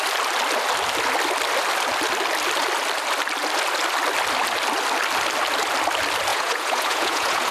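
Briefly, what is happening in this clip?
Mountain stream running over rocks, a steady rush of water.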